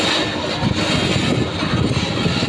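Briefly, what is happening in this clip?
JCB crawler excavator's diesel engine running under load while its steel tracks clank, rattle and squeal as it crawls down off a low-bed trailer.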